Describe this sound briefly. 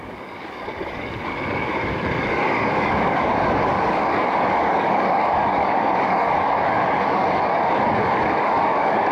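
Class 455 electric multiple unit passing close by at speed.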